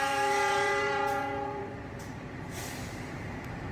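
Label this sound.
train horn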